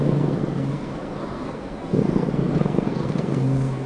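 Low murmur of a large congregation reciting dhikr under their breath after the dawn prayer, with a man's low voice holding a note at the start and again near the end.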